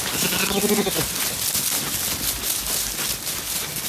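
A Zwartbles lamb bleats once, briefly, about a third of a second in. Short rustles and knocks of movement sound around it.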